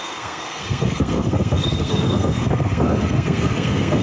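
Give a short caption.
Jet airliner's engines running on the runway.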